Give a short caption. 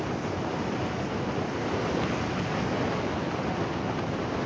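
Steady rushing noise of a car travelling at highway speed: tyre and road noise mixed with wind buffeting the microphone.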